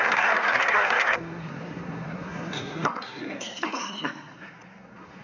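Crowd applause for a tennis point that cuts off abruptly about one and a half seconds in. After it, in a quieter arena, come a few sharp knocks of a tennis ball being bounced and struck.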